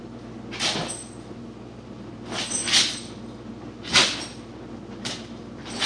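An Airedale terrier squirming and rubbing on her back on a rug, making short noisy swishes about once a second. The loudest comes a little past three and a half seconds in.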